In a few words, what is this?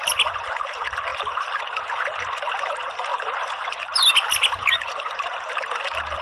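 thrush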